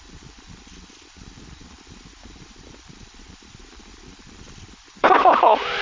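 Steady, low, muffled drone of a Cessna 172S's four-cylinder engine at climb power just after takeoff. A man's voice breaks in about four and a half seconds in.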